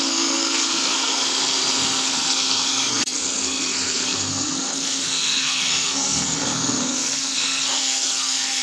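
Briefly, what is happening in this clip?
Electric bench grinder-buffer running with its wheels spinning while knife blades are ground and polished against them. A steady motor hum sits under a hiss from the blade on the wheel, which grows and fades as the blade is pressed on and lifted off.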